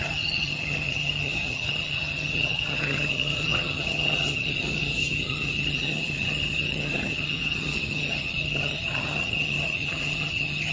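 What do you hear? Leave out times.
Insects trilling steadily at one high, unchanging pitch over a low rumble.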